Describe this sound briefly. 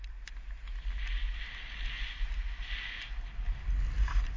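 Wind buffeting the microphone of a helmet-mounted camera while snowboarding, a steady low rumble. A snowboard's hiss over snow comes and goes in stretches, with a few light clicks.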